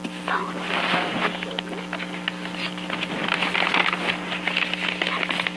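A girl's soft, whispered speech over a steady low electrical hum, with a run of light clicks about three and a half seconds in.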